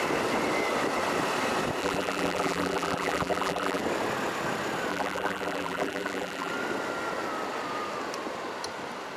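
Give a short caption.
Honda Cross Cub 110's single-cylinder four-stroke engine running under way, with wind and road noise.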